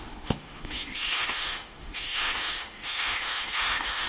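Hobby servo (TowerPro SG-5010) whirring in a run of short bursts with brief gaps, moving back and forth as a hand's shadow changes the resistance of the photoresistor in its 555-timer PWM control circuit. A sharp click comes about half a second in.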